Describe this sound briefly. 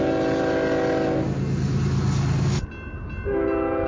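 BNSF diesel freight locomotive's multi-chime air horn blowing long, near-continuous blasts at a grade crossing.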